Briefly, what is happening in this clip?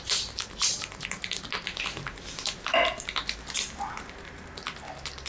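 Hands massaging a head, rubbing and pressing on hair, ears and skin, giving scattered short crackles and rustles.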